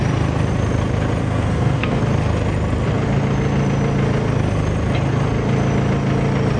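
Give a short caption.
Caterpillar 420 backhoe loader's diesel engine running steadily, heard from inside the cab while the backhoe boom and bucket are worked with the joystick controls.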